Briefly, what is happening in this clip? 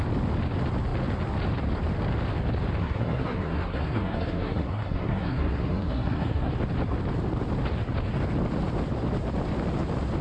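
Steady wind rushing over the microphone of a camera on a moving motorcycle, with engine and road noise underneath.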